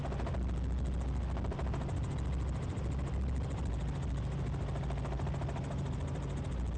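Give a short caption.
Steady cabin noise of a Robinson R44 helicopter in flight, heard from inside the cabin. The rotor beats fast and evenly over the low drone of the piston engine.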